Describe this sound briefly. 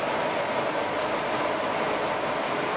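5XZD-15AC grain cleaner and grader running: a steady, dense mechanical noise of its screens and fan, with a faint hum in it.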